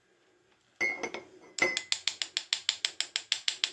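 A wooden spoon clinks against a glass cup, with a short ring, then knocks rapidly and evenly against the glass, about seven knocks a second, as herb powder is worked into garlic paste.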